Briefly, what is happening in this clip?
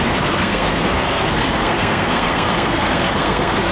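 Stream water rushing steadily.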